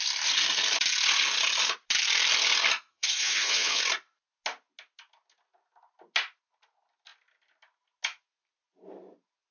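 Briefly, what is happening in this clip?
Small magnetic balls snapping onto a block of magnetic balls: sharp clicks at irregular intervals.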